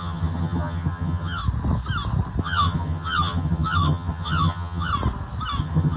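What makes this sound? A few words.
bird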